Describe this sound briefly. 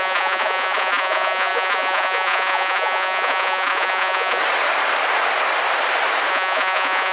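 Muddy flash-flood water rushing steadily as it scours away a road embankment.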